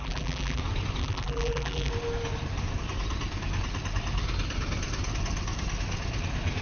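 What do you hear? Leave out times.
Vehicle traffic around a bus station: engines running and passing, over a steady low rumble.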